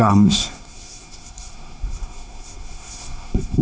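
Marker pen writing on a whiteboard: faint, irregular scratching strokes between a man's words at the start and near the end.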